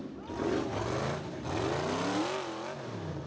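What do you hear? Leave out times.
Rock bouncer buggy's engine revving hard again and again as it claws up a rocky hill.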